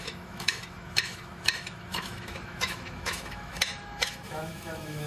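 A kitchen utensil clicking sharply at a steady pace of about two strikes a second, nine strikes in a row, over a low steady background hum.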